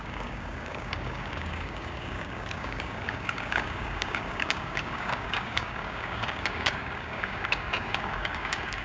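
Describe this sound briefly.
HO scale brass model steam locomotive and its passenger coaches rolling past on metal track: a faint steady whirr of the drive gears and wheels.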